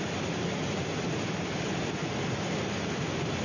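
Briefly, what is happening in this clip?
Waterfall rushing, a loud, steady, even noise of falling water.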